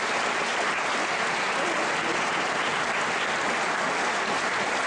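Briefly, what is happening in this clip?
Large audience applauding, a loud, dense, unbroken clapping that holds steady throughout.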